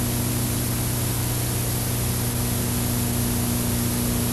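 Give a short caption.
Steady hiss from an old videotape recording.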